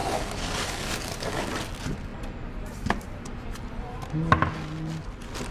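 Rustling of packaging, then a few sharp knocks as frozen dough pucks are set down on a metal sheet pan, with a brief low hum partway through.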